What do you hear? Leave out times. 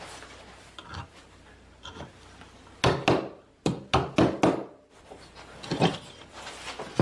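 A cordless drill boring into a pine board in short bursts, with clicks and knocks of tools and parts being handled between them.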